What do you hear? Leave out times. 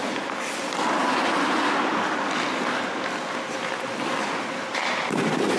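Hockey skate blades carving and scraping across rink ice, with stick-and-puck clacks and thuds of pucks striking the goalie's pads.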